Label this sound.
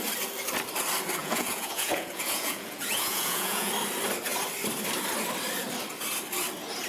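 RC truck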